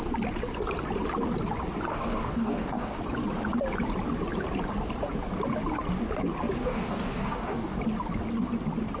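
Water gently gurgling and trickling: a steady soft burble with many small irregular drips and bubbling pops.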